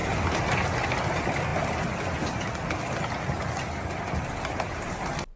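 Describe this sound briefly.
Hailstorm: a dense, loud hiss of hail and rain driven by strong wind, with wind buffeting the microphone.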